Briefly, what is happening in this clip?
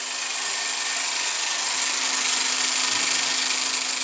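A small corded electric power tool running steadily on a workpiece.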